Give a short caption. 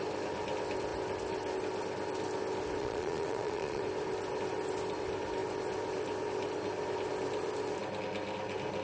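A few light clicks as the lathe's tool post is set by hand.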